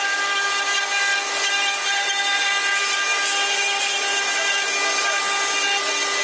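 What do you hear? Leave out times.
Multi-spindle four-axis CNC wood carving machine running, its router spindles whining steadily at several pitches as the bits carve a row of turning wooden workpieces.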